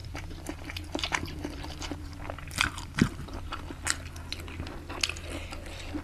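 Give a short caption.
Close-miked eating: chewing and crunching mouth sounds of spicy noodles and side food, with scattered short clicks of chopsticks and a fork against ceramic bowls, over a steady low hum.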